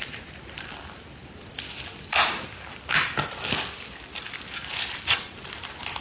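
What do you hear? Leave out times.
Hands pressing and folding slime mixed with foam beads, pom-poms and glitter: irregular crackles, pops and squelches.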